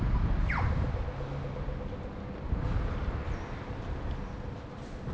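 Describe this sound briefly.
Street traffic at a city intersection.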